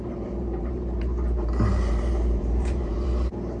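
A steady low hum fills a small room. About two seconds in, a man makes a short, faint closed-mouth 'mm' that falls in pitch, and there are a couple of faint clicks.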